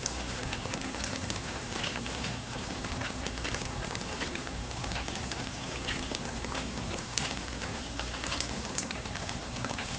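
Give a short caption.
Light rain falling: a soft, even patter with scattered sharp drips tapping close by.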